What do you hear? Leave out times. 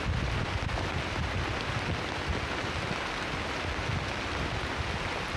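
Steady rain falling on the leaves and undergrowth of a cedar forest, an even patter with now and then a single louder drop striking close by.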